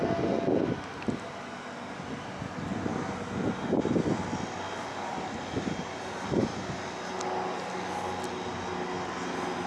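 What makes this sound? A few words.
engine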